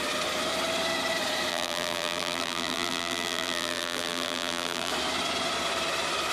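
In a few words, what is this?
truck engine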